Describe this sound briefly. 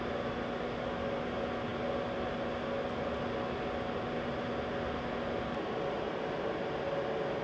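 Steady hiss with a low, even hum, like ventilation or machinery background noise.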